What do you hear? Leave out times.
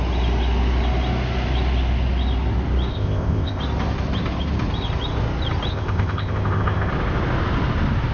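Riding on a motor scooter.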